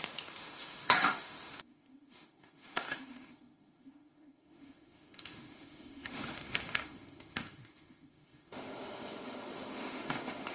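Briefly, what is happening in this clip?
Cassava balls sizzling as they deep-fry in a wok of hot oil, with a metal spatula clacking and scraping against the pan as they are turned.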